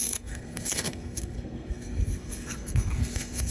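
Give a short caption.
A paper band being slid off a stack of oracle cards.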